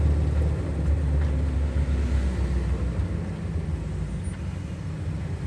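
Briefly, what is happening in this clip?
BRTC bus engine running under way, heard from inside the driver's cab.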